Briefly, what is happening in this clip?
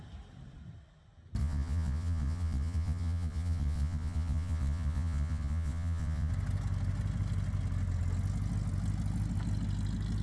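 Off-road buggy engines revving up and down hard as the buggies climb through sand and rock.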